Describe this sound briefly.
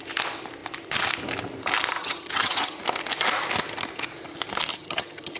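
Foil trading-card pack wrapper crinkling as it is torn open and peeled off the cards.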